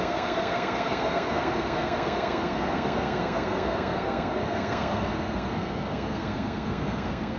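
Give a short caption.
R160 subway train pulling out of the station.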